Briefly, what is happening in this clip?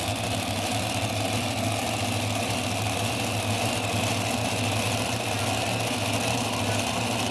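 Multi-engine modified pulling tractor's supercharged V8 engines revving up and running at full throttle under load.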